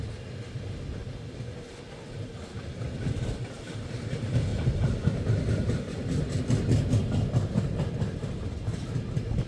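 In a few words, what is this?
freight train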